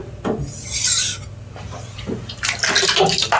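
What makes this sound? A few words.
knife sharpening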